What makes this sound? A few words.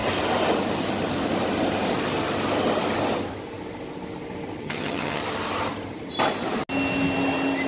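electric blower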